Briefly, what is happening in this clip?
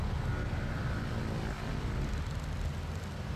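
Motorcycle riding through street traffic.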